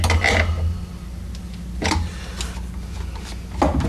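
Scattered light clicks and knocks of a hand tool and fingers on a plastic sink pop-up drain assembly: a few quick taps at the start, then single knocks about two seconds in and near the end, over a low steady hum.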